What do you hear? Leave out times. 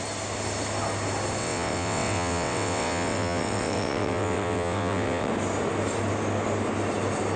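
InterCity 125 (HST) set with Class 43 diesel power cars pulling slowly out past the platform: a steady low diesel hum under the rolling coaches, with high-pitched wheel squeal coming and going.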